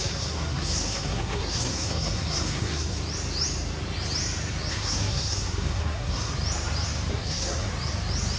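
Outdoor ambience: a steady run of short, high, upward-sweeping chirps repeating two or three times a second, over a low, steady rumble.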